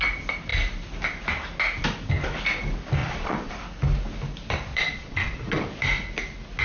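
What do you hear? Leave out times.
Wooden rolling pin rolling out pie dough on a marble slab.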